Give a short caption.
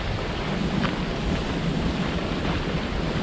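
Wind buffeting the microphone: a steady low rumbling rush.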